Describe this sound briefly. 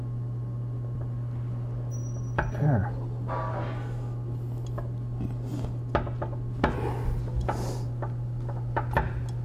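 A steady low hum.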